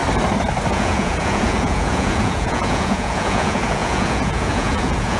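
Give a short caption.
Siemens Desiro electric multiple unit passing through the station at speed.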